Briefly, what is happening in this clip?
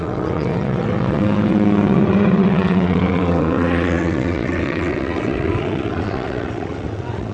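A vintage biplane's piston engine and propeller droning overhead during aerobatics, the pitch wavering as it manoeuvres.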